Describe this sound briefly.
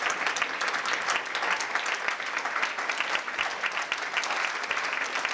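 Audience applause, a dense and even clapping of many hands.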